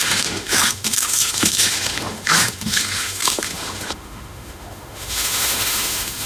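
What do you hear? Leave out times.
Hands squishing and pressing slime, with quick sticky pops and crackles.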